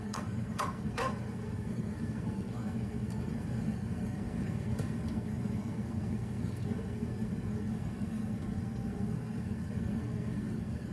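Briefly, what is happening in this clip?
Dishes and kitchen utensils clinking and knocking now and then over a steady low hum.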